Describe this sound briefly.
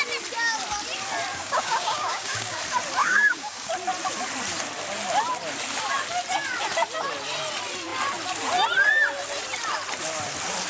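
Children splashing in a swimming pool, with a steady wash of water noise throughout.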